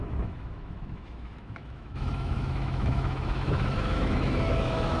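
Road noise of a bicycle ride picked up by a GoPro: wind and tyre rumble. About one and a half seconds in it suddenly turns louder and hissier, with a faint steady hum.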